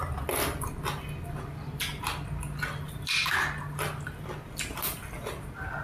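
A person chewing a mouthful of sticky rice with fish dip, with soft wet smacks of the lips and mouth, a few of them louder.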